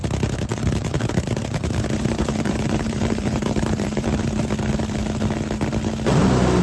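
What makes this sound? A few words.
dragster engine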